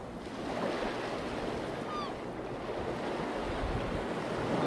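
Sea surf washing with wind, a steady rushing noise, with a few short high chirps about two seconds in.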